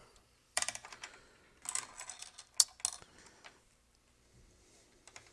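Small plastic clicks and light rattling, clustered about a half, one and a half and two and a half seconds in, as a small wire connector is plugged back into an opened RadioMaster TX16S transmitter and its wiring is handled.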